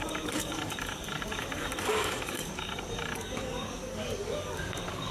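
Hilsa fish being cut and cleaned on the curved blade of a bonti: faint scraping and small clicks as the fish is drawn against the blade, a few of them sharper.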